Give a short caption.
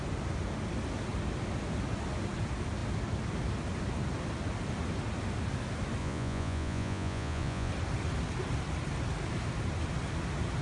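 The Tanaro river in flood, fast brown water rushing over the streets with a steady, unbroken rushing noise.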